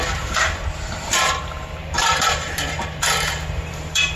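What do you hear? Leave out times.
Aluminium extension ladder, used as a chainsaw-mill guide rail, clanking against a log as it is shifted into place.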